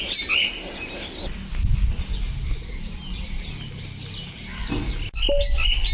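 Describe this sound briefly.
Crow cawing.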